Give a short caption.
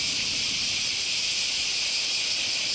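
Steady high-pitched chorus of summer cicadas, a dense shimmering hiss.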